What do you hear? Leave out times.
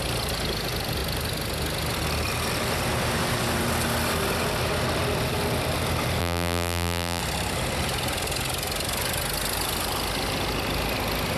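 Engines of a line of antique farm tractors running as they drive past one after another. A steady low engine drone.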